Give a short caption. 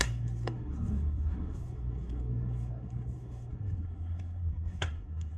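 Irregular sharp clicks and taps of plastic as a Samsung Galaxy Tab A 10.1's frame and housing are handled and pressed along their edges.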